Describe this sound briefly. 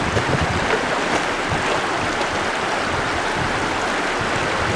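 Creek water running over a shallow, stony bed: a steady, even rush.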